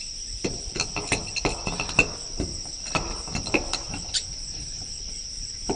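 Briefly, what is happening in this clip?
Steady high-pitched chorus of insects, crickets by its sound. Scattered knocks and clatter of handling sound over it now and then.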